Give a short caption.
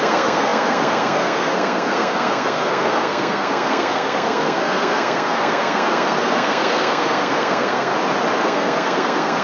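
Pacific surf breaking on rocky shore: a steady wash of sea noise that swells slightly now and then.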